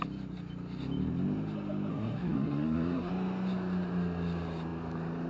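A motor vehicle's engine running while driving. Its pitch shifts down and up about one and a half to two and a half seconds in, then holds steady. A single sharp click sounds under half a second in.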